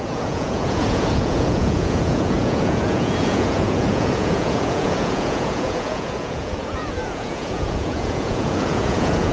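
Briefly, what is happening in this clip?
Ocean surf breaking and washing up the sand, with wind buffeting the microphone.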